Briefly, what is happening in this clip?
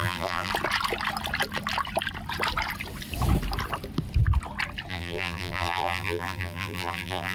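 Water trickling and splashing steadily, like a small stream.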